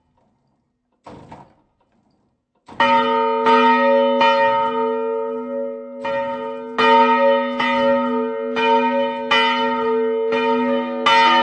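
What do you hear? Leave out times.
A ring of church bells swinging into a full peal. After a few faint knocks.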